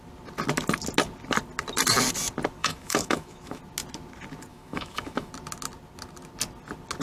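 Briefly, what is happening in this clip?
Irregular clattering of a Stihl 029 chainsaw being handled during disassembly: its plastic housing and wrap handle knock, rattle and scrape against each other and the bench as the handle is worked off.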